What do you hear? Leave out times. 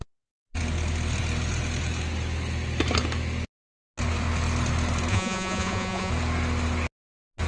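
Fish pakoras deep-frying in oil in an iron kadai, sizzling, under a steady low machine hum that is the loudest sound. The sound cuts out briefly several times, and there are a few light clicks of a spatula against the pan.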